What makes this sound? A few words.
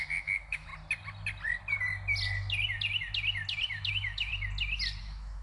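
songbird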